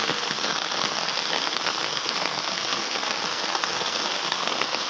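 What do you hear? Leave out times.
Steady rain falling, an even wash of drops with no change in strength.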